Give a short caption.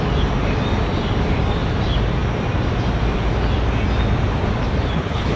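Steady, even roar of distant city traffic, with a few faint short high chirps.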